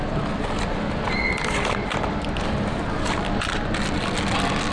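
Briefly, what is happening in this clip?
Cardboard Beyblade box being torn open by hand: several short ripping and crinkling noises over steady background noise.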